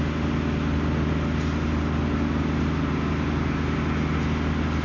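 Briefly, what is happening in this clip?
Crane engine running steadily at a constant speed, an even low drone with no let-up.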